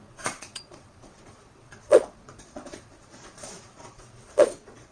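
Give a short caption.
Hands opening a cardboard product box and pulling out its paper-pulp inner tray: a string of sharp knocks, taps and scrapes of cardboard.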